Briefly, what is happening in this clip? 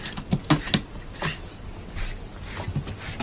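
A rubber grooming brush stroking through a cat's fur: a run of quick, irregular scratchy taps and brush strokes.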